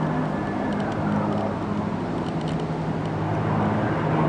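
Twin turboprop engines of a Grumman S-2T air tanker passing overhead with a steady drone that grows louder near the end as the plane comes closer.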